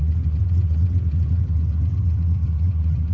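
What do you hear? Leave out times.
Turbocharged 331 cubic-inch small-block Ford V8 in a Fox-body Mustang idling steadily with a deep, even note.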